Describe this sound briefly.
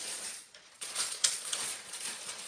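Plastic parts bags rustling and crinkling as they are sorted through, with a few sharp knocks.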